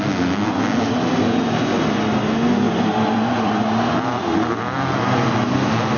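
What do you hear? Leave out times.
Sidecar motocross outfits' engines revving hard, several machines at once, their pitch rising and falling with the throttle as they race over the dirt track.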